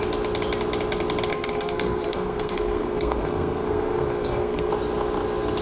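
Typing on a Havit tenkeyless mechanical keyboard with clicky blue switches and foam in the case: a fast run of key clicks for about the first three seconds, then only a few scattered keystrokes.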